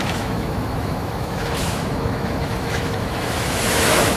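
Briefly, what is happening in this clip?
Blue plastic tarp rustling and crinkling in several swells as it is pulled down off the side of a school bus.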